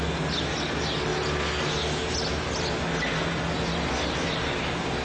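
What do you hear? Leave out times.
Dawn city ambience: small birds chirp in many short high calls over a steady low hum from the city.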